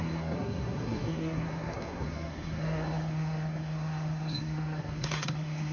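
A steady low mechanical hum at a constant pitch, like a motor or engine running at idle. A brief rustling click comes about five seconds in.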